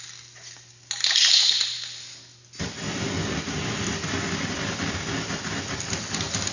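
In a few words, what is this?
gas torch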